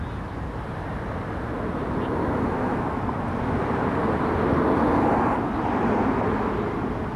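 A vehicle passing by: a broad rushing noise swells to its loudest about four and a half seconds in, then fades, over a steady low rumble.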